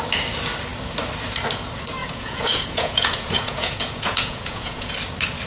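Irregular light metallic clicks and taps of pliers and a screwdriver working on the splined output shaft and clutch-pack hub of a Porsche 958 Cayenne transfer case.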